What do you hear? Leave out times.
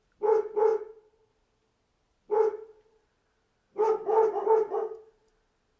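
A pack of dogs barking in repeated bouts of quick barks with short quiet gaps between, the barks running together in the longer bouts, as dogs do when alerting at knocks on a door.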